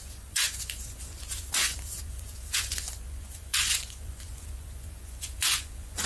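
Small plastic bags of diamond-painting drills crinkling as they are picked up and handled, in short rustles about once a second, with a longer crinkle near the end.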